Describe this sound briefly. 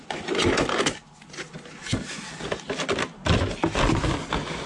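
Cardboard box and clear plastic blister packaging being handled: irregular crinkling and rustling with many sharp clicks as a vinyl Funko Pop figure is unpacked from its plastic insert.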